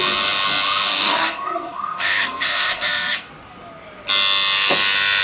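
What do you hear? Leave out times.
Electric tattoo machine buzzing steadily.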